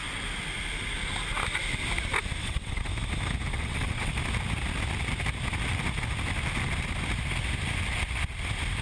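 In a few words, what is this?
wind tunnel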